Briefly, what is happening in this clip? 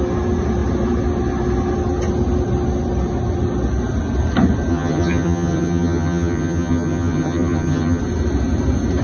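HEM VT140HA-60 vertical band saw running under power: a steady mechanical hum and drone, with a few light clicks.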